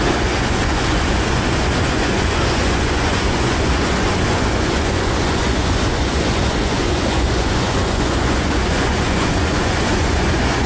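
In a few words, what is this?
water cascade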